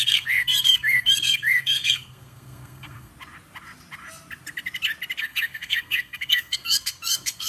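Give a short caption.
Caged Chinese hwamei singing a long run of fast, varied notes.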